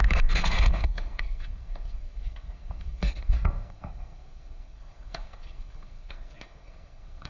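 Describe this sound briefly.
Tennis rally on a hard court heard from behind the fence: scattered sharp pops of racket striking ball and ball bouncing.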